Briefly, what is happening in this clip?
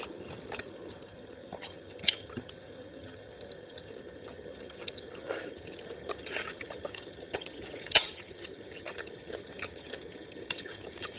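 Close-up eating sounds: chewing and mouth clicks while fingers mix chicken curry and cauliflower rice, heard as scattered small clicks over a steady high whine.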